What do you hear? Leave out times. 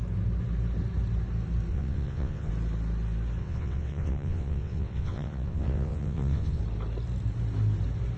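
Heavy diesel engines of bulldozers at work, their pitch rising and falling under load.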